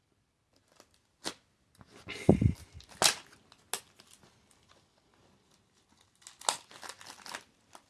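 Plastic shrink wrap being torn and crinkled off a Blu-ray box set, in several short bursts of crackling. A dull bump of the box being handled sits under the loudest burst about two seconds in.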